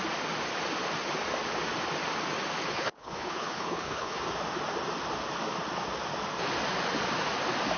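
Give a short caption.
River water rushing steadily, an even wash of noise.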